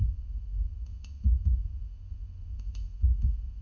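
Computer keyboard and mouse clicks: a handful of separate clicks, coming in pairs about every second and a half, each with a dull low thud, as Tab keystrokes and cursor clicks are made.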